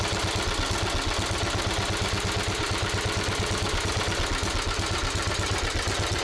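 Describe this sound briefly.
Petter A1 single-cylinder petrol stationary engine running steadily, with an even firing beat that holds the same pace throughout.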